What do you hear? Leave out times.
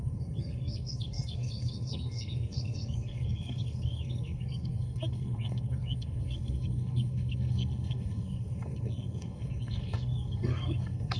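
Several songbirds chirping and trilling on and off, over a steady low hum and a thin, steady high whine.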